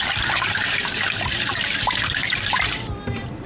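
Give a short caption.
Raw rice being washed by hand in water in a rice cooker's inner pot: fingers swishing and rubbing the grains, a quick run of splashes and sloshes, the rinse before cooking.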